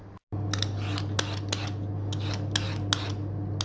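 Hand-held vegetable peeler scraping along a raw carrot, a quick irregular series of short scraping strokes starting about half a second in, over a steady low hum.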